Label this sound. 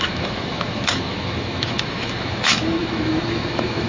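scooter lever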